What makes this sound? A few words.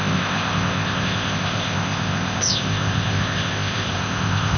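engine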